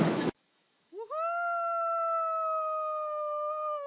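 A single long, high wail. It swoops up at the start, holds a nearly steady pitch for about three seconds, and drops away at the end. Just before it, the noisy sound of a subway car cuts off suddenly about half a second in.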